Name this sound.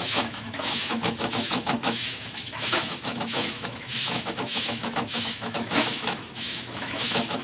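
scraping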